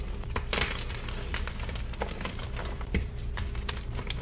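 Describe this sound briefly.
Blocks of gym chalk being crushed and crumbled close to the microphone: irregular crisp crunches and snaps.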